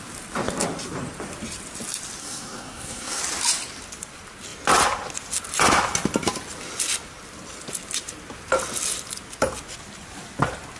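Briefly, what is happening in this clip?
Garlic being handled and cut on a wooden board: scattered knocks and clicks at an uneven pace.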